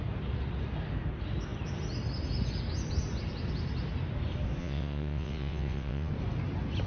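Steady low rumble of outdoor background noise, with a bird giving a quick run of high chirps that climb in pitch about one and a half seconds in.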